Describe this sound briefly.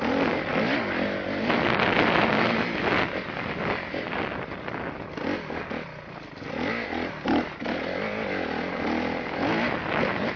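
Enduro dirt bike engine revving up and dropping back again and again as the throttle is worked over a rough trail, mixed with wind and rattle on a helmet-mounted camera.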